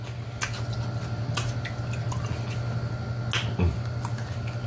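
Close-up mouth sounds of eating sauced chicken wings: sharp, wet smacking clicks, the three loudest spread across the stretch, over a steady low hum.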